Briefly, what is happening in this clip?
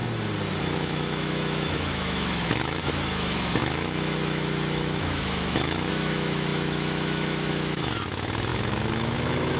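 Husqvarna V554 stand-on zero-turn mower's engine running; its pitch dips and recovers several times, with a few sharp clicks.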